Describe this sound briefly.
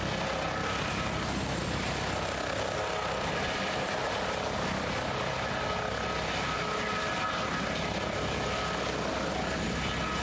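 Helicopter running steadily, rotor noise with a high, steady whine over it.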